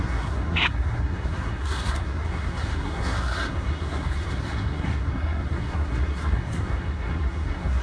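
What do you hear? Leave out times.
Empty covered hopper cars of a freight train rolling past, a steady low rumble of steel wheels on rail.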